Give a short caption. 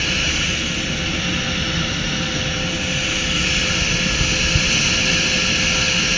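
HMS Ystad, a Norrköping-class fast attack craft, running under way: the steady whine and rumble of its gas-turbine propulsion, mixed with the rush of the wake along the hull and wind on the microphone.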